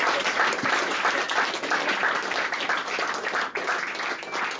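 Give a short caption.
Small audience applauding, many hands clapping at once, the applause slowly dying down.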